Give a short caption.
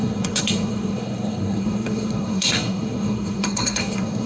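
Metal kitchen tongs clinking against a glass bowl and a glass jar while lifting lemon slices: a scattered series of small, sharp clicks.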